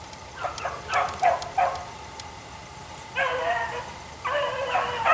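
Beagles baying while running a rabbit: a few short yelps in the first two seconds, then two long drawn-out bays from about the middle on.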